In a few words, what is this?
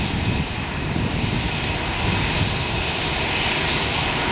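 jet airliner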